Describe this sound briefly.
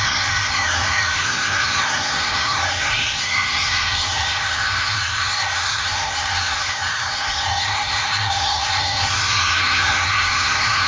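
Electric hair clippers running with a steady buzz while trimming short hair and peach fuzz from the jaw, chin and neck.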